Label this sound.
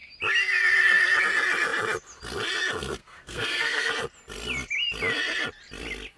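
horse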